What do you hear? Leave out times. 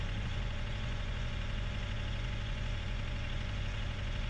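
Kioti 3510 compact tractor's diesel engine idling steadily.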